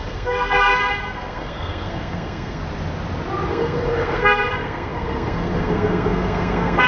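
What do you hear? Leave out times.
Busy city street traffic with vehicle horns honking over and over: about five short toots of differing pitch from different vehicles, over a steady low rumble of engines.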